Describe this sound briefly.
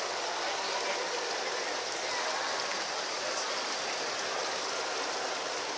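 Water from a small rock-wall waterfall fountain pouring and splashing steadily into its pool, with a constant rushing hiss.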